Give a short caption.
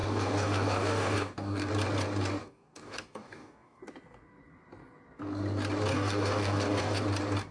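Domestic electric sewing machine stitching at a steady speed, its needle chattering fast over the motor hum.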